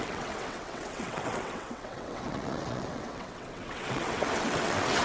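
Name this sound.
sea waves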